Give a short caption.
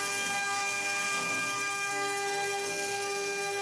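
The spindle motors of a four-spindle CNC router with rotary axes running at constant speed while their bits cut long workpieces turning in chucks: a steady whine with overtones over a rough cutting noise.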